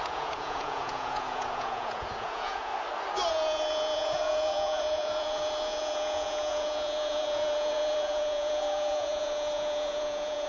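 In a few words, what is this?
commentator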